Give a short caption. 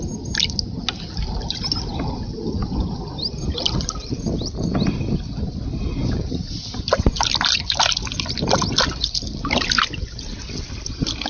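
Footsteps sloshing through shallow water over a tidal sand flat, with water trickling and splashing around the feet.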